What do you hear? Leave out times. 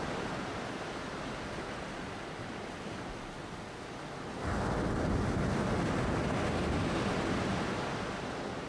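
Ocean surf: a steady wash of breaking waves that fades down.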